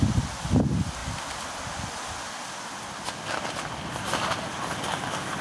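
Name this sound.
footsteps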